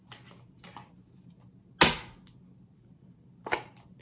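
Tarot cards being handled after a shuffle: faint card clicks, a sharp slap about halfway through, and a second, shorter one near the end.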